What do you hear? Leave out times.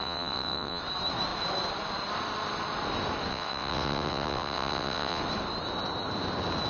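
Walkera Voyager 3 quadcopter in flight, heard through its onboard camera: a steady high motor and propeller whine over a loud rushing noise of prop wash and wind on the microphone.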